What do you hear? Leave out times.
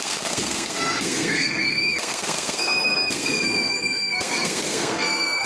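Fireworks going off one after another.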